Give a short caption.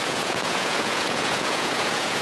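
Steady, even background hiss.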